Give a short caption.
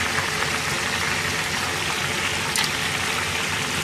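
Hot oil sizzling steadily as food deep-fries, with a steady low hum underneath. The sizzle is still full, so the food is still cooking: by the cook's rule, the frying is done when this sound goes quiet.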